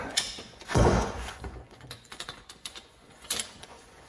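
Metal hand tools clicking and clanking on a workbench as pliers are worked and put down, with one loud metallic clank about a second in and a few sharp clicks later on.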